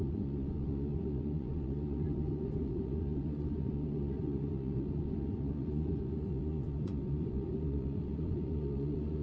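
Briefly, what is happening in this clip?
Steady cabin noise inside an Airbus A320-232 airliner on approach: a dense, even rumble of airflow and its IAE V2500 engines, with a few faint steady tones over it.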